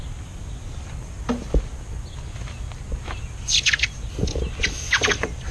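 A hot aluminum casting held in tongs is dunked into a tub of water to quench it. It gives short bursts of sputtering crackle about three and a half seconds in and again a second and a half later, after a few light knocks.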